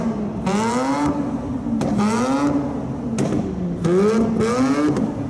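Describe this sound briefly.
Mazda RX-8's two-rotor Wankel rotary engine blipped repeatedly from idle, about six quick revs that each rise and fall back in pitch. Several sharp pops of exhaust backfire come between the revs.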